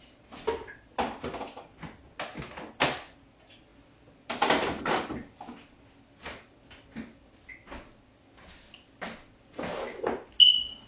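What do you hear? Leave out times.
Food and containers being handled and put into a refrigerator: irregular knocks, clicks and rustles as items are set onto the shelves, with two short high-pitched chirps.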